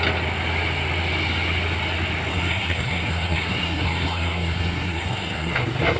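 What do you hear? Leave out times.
Diesel engines of a working excavator and bulldozer running steadily, a low drone with a few faint metallic clanks.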